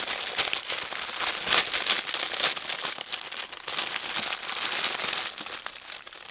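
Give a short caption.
Clear plastic bag crinkling and crackling as small bags of diamond painting drills are handled and pushed into it.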